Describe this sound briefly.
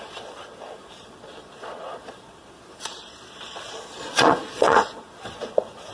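Paper pages of a coloring book handled and turned by hand.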